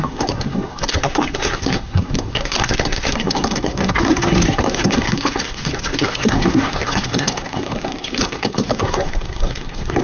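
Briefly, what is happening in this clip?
Wind buffeting the microphone and water slapping against the hull of a small open boat, an uneven rushing noise that swells and dips.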